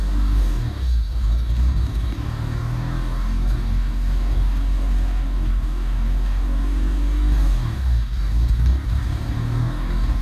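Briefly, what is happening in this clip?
Honda B20 four-cylinder running through a 2.25-inch DC header, test pipe and Yonaka exhaust, heard at the tailpipe.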